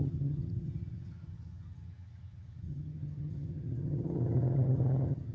Soundscapes > Urban
Muscle Car Throttle Blips and Take Off
Throttle blips and take-off was recorded with a Pixel 9 using the Pfitzinger Voice Design Field Recorder app. This was recorded late in the evening near a bar as people were leaving. I was just recording some ambient traffic. Someone had a car they were proud of and wanted to let everyone hear it. I didn't catch the make of the car.
racing, car, field-recording, motor, auto, passing